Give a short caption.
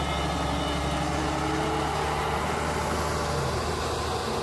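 Radio-controlled excavator at work: its motors whine, rising and falling as the boom and bucket move, over a steady low hum, with a few sharp knocks along the way.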